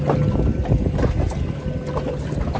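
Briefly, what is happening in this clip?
Choppy water slapping irregularly against the hull of a small fishing boat, with wind buffeting the microphone and a faint steady hum underneath.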